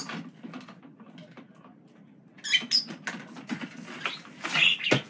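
A small parrot scrabbling over a plastic swing-lid bin: claws scratching and tapping on the plastic, and the lid clacking as it swings. There are a few short chirps around the middle and a sharp knock of the lid near the end.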